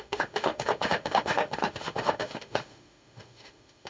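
Deck of tarot cards being shuffled by hand: a quick run of crisp flicking snaps for under three seconds, then a couple of light taps as a card is laid on the table.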